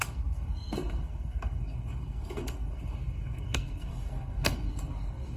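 A clear plastic phone case clicking and snapping as an iPhone 11 is pressed into it: a handful of light, irregular clicks and taps, the sharpest near the end.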